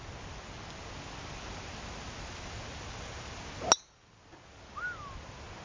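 A golf driver striking a ball off the tee about three and a half seconds in: one sharp metallic ping with a brief ring, over a steady background hiss.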